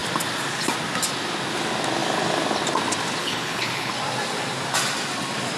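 Tennis rally: sharp pops of a racket striking the ball about half a second in and again about two seconds later, with fainter pops of ball hits and bounces between. A steady background hum runs underneath.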